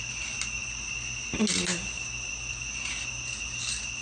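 Crickets trilling steadily at night in two high pitches, with a short murmured voice sound about one and a half seconds in.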